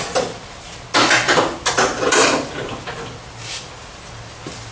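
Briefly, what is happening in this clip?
Hood of a 1965 Ford Mustang, a Shelby fiberglass hood, being unlatched and raised.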